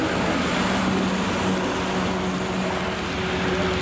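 Model freight train rolling close past: a steady rolling noise of wheels on track, with a low steady hum beneath.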